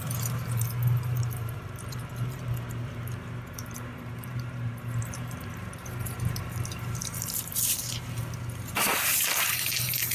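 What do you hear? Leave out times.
Water running into an expandable garden hose from the outdoor faucet with a faint hiss over a low steady hum.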